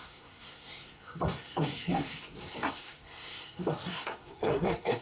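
Neoprene overshoe being stretched and worked over a cycling shoe by hand: irregular rubbing and rustling with a few short soft knocks.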